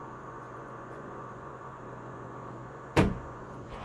Επαρ.Οδ. Φιλώτας - Άρνισσα, Αντίγονος 530 70, Ελλάδα - House renovation and local sailor
Record by: Alexandros Hadjitimotheou
Περιφέρεια Δυτικής Μακεδονίας, Αποκεντρωμένη Διοίκηση Ηπείρου - Δυτικής Μακεδονίας, Ελλάς